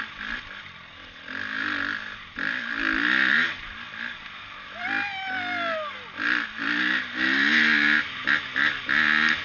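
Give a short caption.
Dirt bike engine revving up and down as the throttle is opened and closed, heard from the rider's helmet camera.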